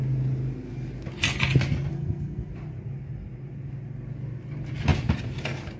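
Handling noise: quick knocks and rattles as a hand touches and shifts a compact mini hi-fi unit, in two short clusters a few seconds apart, over a steady low hum.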